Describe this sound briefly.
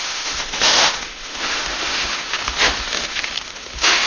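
Icicles being snapped off by hand and clinking together: a string of irregular sharp cracks and clinks of ice.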